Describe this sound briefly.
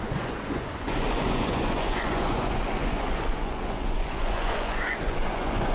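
Ocean waves surging and washing against a concrete seawall, with wind buffeting the microphone.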